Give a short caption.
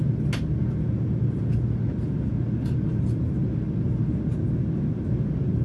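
Airliner cabin noise heard from a window seat: a steady low rumble of the engines and airflow.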